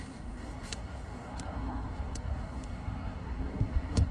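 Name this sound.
cordless drill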